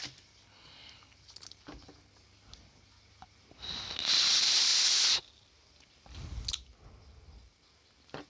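A drag on a Goon 22 dripping atomizer (RDA): a steady hiss of air pulled through the airflow over the firing coil for about a second and a half, cutting off abruptly. It is followed by a short, breathy exhale of the vapour.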